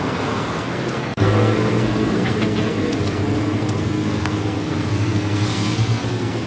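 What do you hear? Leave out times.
Street traffic noise.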